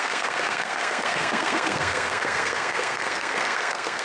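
Audience applauding, dense clapping that dies down near the end.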